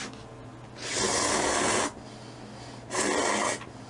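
Breathy mouth sounds of someone eating instant cup ramen: one noisy sound lasting about a second, then a shorter, louder one a little after three seconds in.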